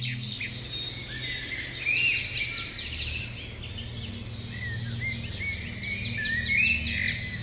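Several birds chirping and trilling in woodland, many short overlapping calls, over a low steady hum.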